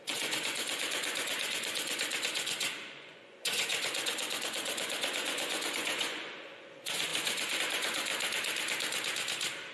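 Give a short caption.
Robot-mounted industrial stapler firing staples into the wooden slats of acoustic wall panels.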